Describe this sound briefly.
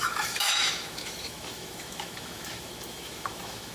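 Metal fork and spoon clinking and scraping against a china plate while eating rice noodles in curry: a dozen or so sharp clinks scattered unevenly.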